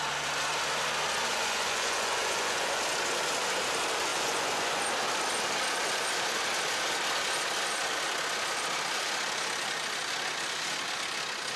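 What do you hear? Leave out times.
Yanmar tractor's diesel engine running steadily as it pulls a round baler through rice straw.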